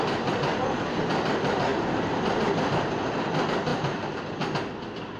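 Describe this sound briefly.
Subway train running on a nearby track.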